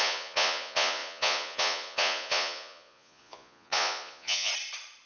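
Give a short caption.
Hammer driving a chisel into a parquet floor strip.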